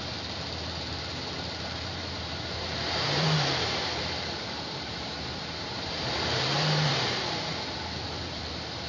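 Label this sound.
car engine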